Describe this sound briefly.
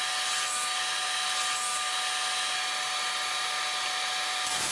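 Table saw with a stacked dado blade running steadily with a constant whine, biting into a turned canary wood and bloodwood hollow form in short irregular cuts as the piece is rotated on a jig.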